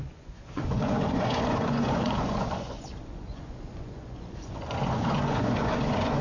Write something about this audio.
Sound effects > Objects / House appliances
French doors unlock open close
French doors unlock, open and close. Recorded with Zoom H1.
opening, door, sliding, closing, french-door, open, unock, Dare2025-06A, close